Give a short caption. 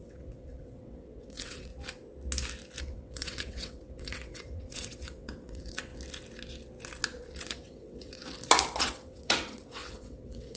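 Blue slime being squeezed, stretched and pulled apart by hand, giving an irregular run of crackling and popping clicks with a few louder pops.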